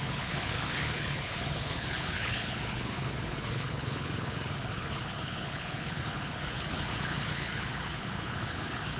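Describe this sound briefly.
Street traffic with motorbikes, heard from a moving cyclo, over a steady low rumble of road and wind noise.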